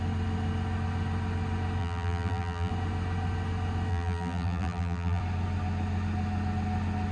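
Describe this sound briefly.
Cummins 6.7 diesel running steadily to power the truck-mounted crane's hydraulics while the boom is raised: a steady low drone with higher tones that shift a few times.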